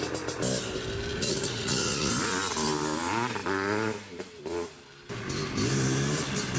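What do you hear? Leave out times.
Honda CR500 two-stroke single-cylinder dirt bike engine idling with a regular pulsing beat.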